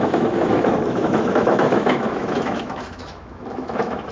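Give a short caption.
Hand pallet truck loaded with heavy checker-plate metal cover plates rolling over concrete paving stones.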